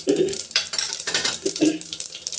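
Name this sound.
frying oil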